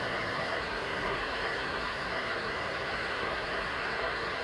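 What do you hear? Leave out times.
Radio static: a steady hiss like an untuned radio.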